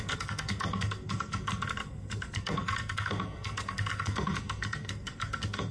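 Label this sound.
computer keyboard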